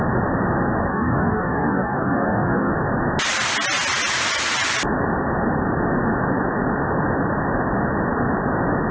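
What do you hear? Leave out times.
Water falling down the water-curtain wall: a steady, dull rush with no high end.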